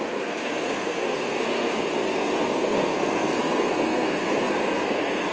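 Sea surf breaking and washing up a sandy beach: a steady rushing wash of waves.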